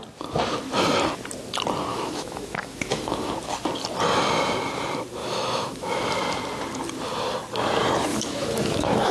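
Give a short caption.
A man biting and chewing a roast-duck pancake wrap with crisp Qianlong cabbage (raw napa cabbage in sesame-paste dressing), picked up close by a clip-on microphone.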